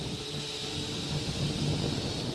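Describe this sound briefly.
Multirotor drone's electric motors and propellers humming steadily, picked up by a camera mounted on the drone itself. The pitch steps up and down now and then as the throttle changes during the climb.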